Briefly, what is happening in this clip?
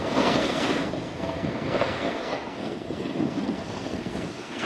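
Snowboard and ski edges sliding and scraping over packed snow, mixed with wind rushing on the microphone.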